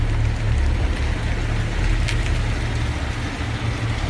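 Low, steady rumble of a car slowly towing a trailer past at walking pace, with a short sharp click about two seconds in.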